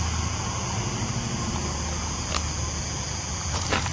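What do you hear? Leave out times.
Crickets trilling steadily at night over a low, steady hum.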